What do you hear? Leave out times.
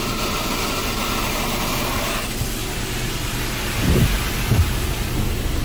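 Belanger Saber SL1 touchless car wash's on-board air-blade dryer blowing over the car, heard from inside the car as a steady low rumble with a few dull thumps.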